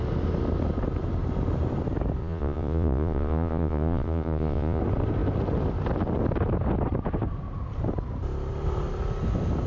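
Wind rushing and buffeting over the microphone of a moving motorbike, with the bike's engine running steadily underneath.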